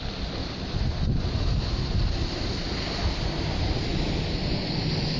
Sound effects > Vehicles
tampere bus4
bus, vehicle